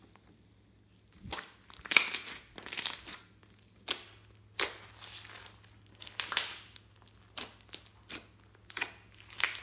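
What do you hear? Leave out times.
Floam slime, thick with foam beads and glitter, being kneaded and squeezed by hand: irregular crackling and popping.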